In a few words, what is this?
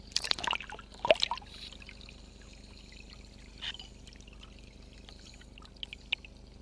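water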